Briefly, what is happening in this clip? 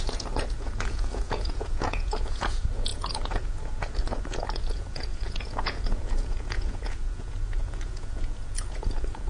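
Blocks of frozen matcha ice being bitten and chewed, cracking and crunching in many sharp, irregular crunches.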